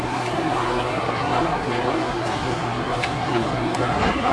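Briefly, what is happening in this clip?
Steady background drone of a roadside eatery with street traffic, a low hum and a steady whine running through it, and a few short light clicks of tableware.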